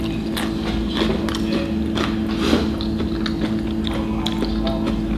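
A person crunching and chewing crisp tortilla chips: irregular crunches over a steady low hum.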